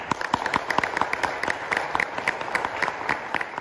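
Audience applauding, a dense patter of many hands clapping that cuts off abruptly.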